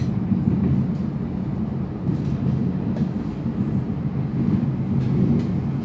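Running noise of an NS VIRMm double-deck electric train (set 9411) at speed, heard inside the passenger compartment: a steady rumble with a low hum. A short high-pitched sound comes right at the start.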